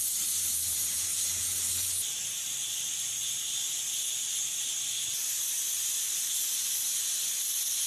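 Pressure cooker venting steam through its weighted valve: a steady, high-pitched hiss with no breaks, the sign that the cooker is at pressure.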